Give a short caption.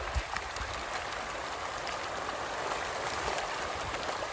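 A dense shoal of farmed fish thrashing and splashing at the pond surface as feed is thrown in, a steady churning of water.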